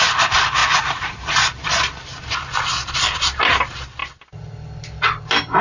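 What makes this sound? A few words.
paper towel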